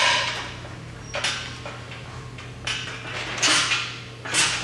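Steel chains and a loaded barbell in a power rack clinking and rattling in several irregular bursts as the bar is handled.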